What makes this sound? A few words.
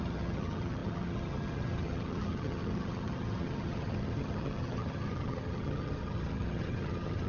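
engine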